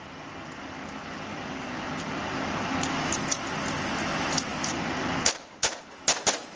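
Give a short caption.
Several rifles firing on a live-fire range.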